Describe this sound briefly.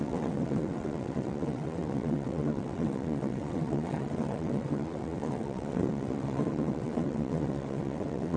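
Tobu 70000 series electric train running, heard from inside the front cab.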